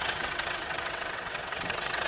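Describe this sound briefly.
Ursus C-360 tractor's four-cylinder diesel engine running steadily while tipping a trailer load of chopped corn silage.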